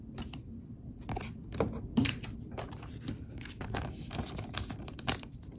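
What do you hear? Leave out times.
Plastic-foil trading card booster pack wrapper being torn open and crinkled by hand: irregular small rips and crackles.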